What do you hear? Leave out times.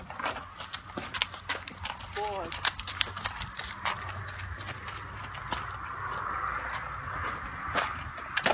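A horse's hooves and a person's footsteps crunching and clicking on gravel, over a steady low rumble of wind on the microphone.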